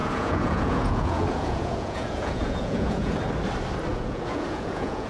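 Freight train rolling along the track, a steady rumble and rattle of the cars, with a high whine that slides down in pitch and fades about a second in.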